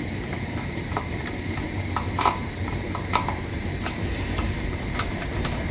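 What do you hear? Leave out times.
Small metallic clicks and taps as an air compressor's pressure switch is opened and a screwdriver works its wire terminals, over a steady background hum. The taps come in clusters.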